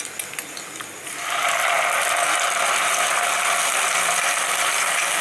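A few light clicks as ground spice paste is scraped from a glass bowl into the pan, then, about one and a half seconds in, hot oil starts sizzling steadily around the wet masala paste in a non-stick kadai.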